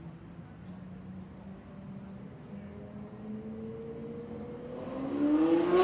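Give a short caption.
Supercar engines revving and accelerating through slow city traffic.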